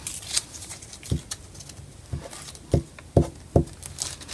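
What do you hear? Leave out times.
Paper scraps being handled and glued into a composition notebook: rustling and rubbing as the pieces are pressed flat onto the page.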